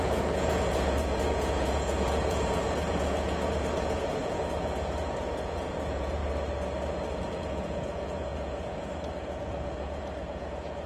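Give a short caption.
Passenger coaches rolling past on the rails.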